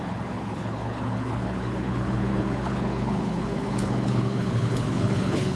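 A road vehicle's engine running, heard as a steady low hum that grows gradually louder.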